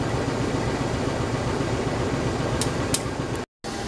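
Steady idling hum of a stopped diesel passenger train, its engines and coach air-conditioning running while it stands waiting. Two faint ticks come about three seconds in, and the sound cuts out briefly near the end before a slightly quieter hum resumes.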